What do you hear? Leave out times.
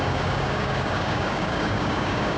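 Diesel multiple unit standing at the platform with its engine idling, a steady low hum that holds unchanged throughout.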